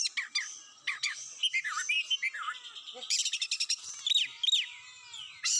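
Oriental magpie-robin singing: a fast, varied run of loud whistled notes, many sweeping down in pitch, mixed with sharp clicking notes.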